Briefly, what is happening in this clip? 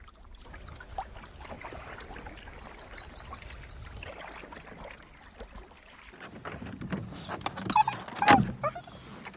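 Lake water lapping and sloshing around a canoe.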